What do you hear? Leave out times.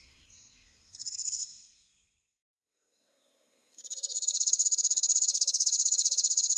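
Chipping sparrow singing: first a run of short, high chips.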